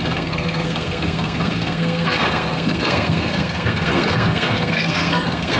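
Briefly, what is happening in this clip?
Heavy diesel engines of a Sumitomo excavator and a dump truck running steadily at the dig, a low even drone, with scattered knocks and clanks from the work.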